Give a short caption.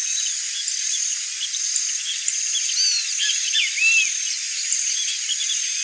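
Dense chorus of calling wildlife: many short, overlapping chirps and whistled notes over a steady high-pitched ringing tone. It sounds thin, with no low end.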